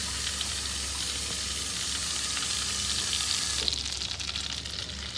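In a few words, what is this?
butter sizzling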